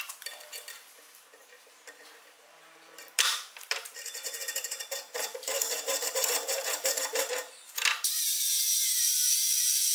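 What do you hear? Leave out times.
Homemade steel bench vise's screw being turned by its T-handle, with metal clicks and clinks.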